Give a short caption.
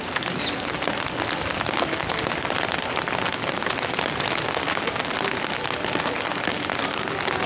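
Steady rain falling on hard surfaces, a constant hiss dotted with many sharp, irregular drips and splats.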